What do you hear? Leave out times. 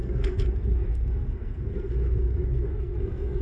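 Wind buffeting the microphone of a camera on a moving bicycle: a steady, loud rumble with a constant low hum and a few faint ticks.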